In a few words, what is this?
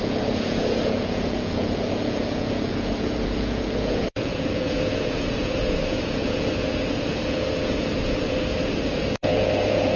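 hum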